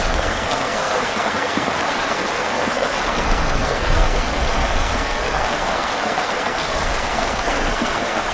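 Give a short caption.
Small brook running steadily, a constant rush of water.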